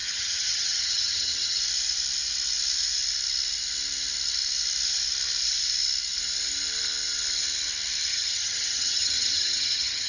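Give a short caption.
Tornador air-powered cleaning gun blasting compressed air and cleaning solution into car carpet: a loud, steady hiss.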